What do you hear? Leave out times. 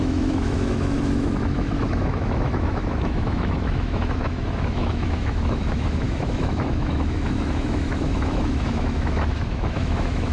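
BMW R1150 GS Adventure's boxer twin running under way, its engine note stepping up and down in pitch several times with throttle and gear changes, under heavy wind noise on the microphone.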